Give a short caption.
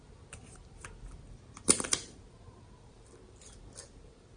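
Small plastic cosmetic containers being handled and uncapped by hand: caps pulled and twisted off lip-gloss tubes and a polish bottle, giving light plastic clicks and scrapes.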